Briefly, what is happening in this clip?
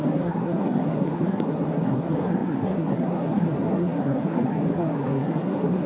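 Steady cabin noise of a jet airliner in cruise: the even, deep rush of airflow and engines heard inside the passenger cabin.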